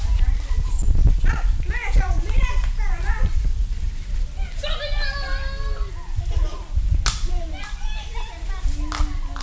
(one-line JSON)
{"title": "Puerto Gaitán, Meta, Colombia - Hogar Los Amigos ICBF-Resguardo Sikuani de Wacoyo", "date": "2014-07-29 10:05:00", "description": "Audio grabado en el hogar Los Amigos de Instituto Colombiano de Bienestar Familiar el miércoles 30 de julio de 2014 en el marco del Proyecto Piloto de Investigación, Sonoridad Sikuani, del Plan Departamental de Música del Meta.", "latitude": "4.33", "longitude": "-72.01", "altitude": "192", "timezone": "America/Bogota"}